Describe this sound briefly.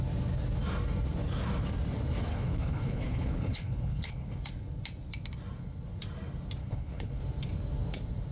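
Hand hammers striking red-hot iron on a block anvil while forging blacksmith tongs.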